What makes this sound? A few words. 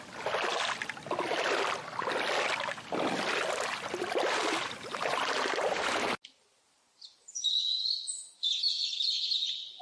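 water splashing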